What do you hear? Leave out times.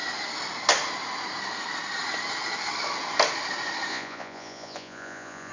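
Toy RC bulldozer's small electric motors and plastic gearing whirring as it is driven.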